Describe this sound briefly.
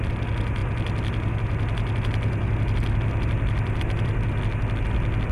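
Inside the cab of a semi-truck cruising down a highway: a steady engine drone with tyre and road noise.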